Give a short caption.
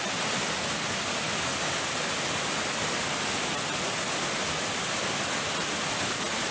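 Waterfall in flood, running far higher than normal after heavy rain: a steady, loud rush of white water pouring over rocks.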